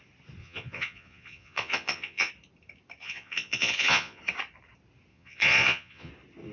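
Plastic toy kitchen utensils and pieces clattering and knocking as they are handled: a loud clack at the start and another about five and a half seconds in, with bursts of lighter taps between.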